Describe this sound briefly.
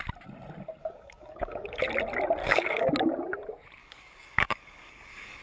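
Breaking white water rushes loudly over a waterproof camera. As the camera is pulled under.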